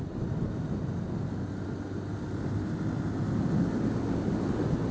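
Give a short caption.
Motorcycle ride on a Yamaha R15 single-cylinder sports bike.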